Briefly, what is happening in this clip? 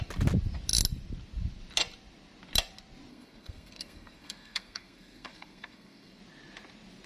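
Small hand ratchet clicking in quick runs as it snugs down the oil filter cover bolts.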